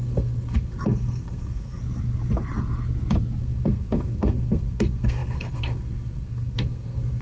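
Scattered light taps and clicks as a small rubber stamp is dabbed onto an ink pad and the pad's plastic case is handled, with a soft rustle near the end.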